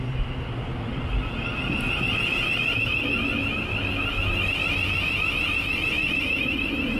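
Door-closing warning on a Thameslink Class 700 train: a high, rapidly pulsing beep that starts about one and a half seconds in and keeps going, over the low hum of the train standing at the platform.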